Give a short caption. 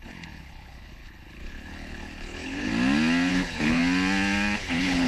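Dirt bike engine with sharp knocks and clatter from the bike over rough track early on.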